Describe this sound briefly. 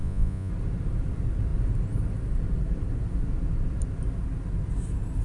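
Steady low rumble of road and engine noise inside a moving car's cabin, with a few faint high ticks.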